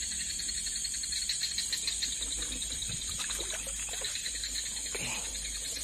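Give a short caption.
Night insects chirring in a dense chorus: one steady high-pitched trill.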